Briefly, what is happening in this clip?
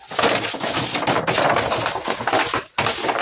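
A large sheet of stiff paper rustling and crinkling as it is handled and folded in two by hand, in a few stretches with short pauses between them.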